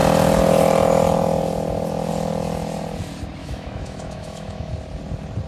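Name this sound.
motorcycle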